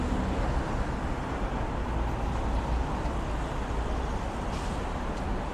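Steady rumble of traffic on a busy city street.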